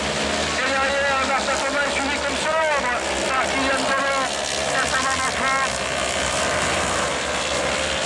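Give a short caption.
Several autocross race cars racing together on a dirt circuit, their engines revving up and down as they accelerate, brake and shift, with the pitch rising and falling over and over.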